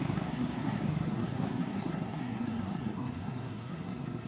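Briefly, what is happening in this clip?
A vehicle engine's low rumble slowly fading away as it moves off. A steady high-pitched insect buzz runs beneath it.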